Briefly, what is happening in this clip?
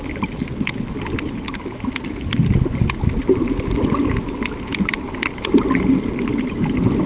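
Muffled underwater noise heard through a GoPro Hero 2's waterproof housing: a low, steady rush of moving water with scattered sharp clicks throughout.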